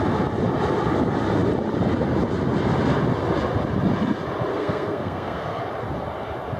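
Boeing 787-9 airliner's Rolls-Royce Trent 1000 jet engines as it passes low on final approach with its landing gear down: a loud, steady jet rumble that eases off a little about four seconds in as the aircraft moves away.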